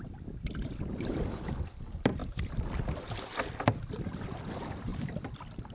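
Double-bladed kayak paddle strokes dipping and splashing in the water, with wind rumbling on the microphone and a few sharp knocks about two and a half and three and a half seconds in.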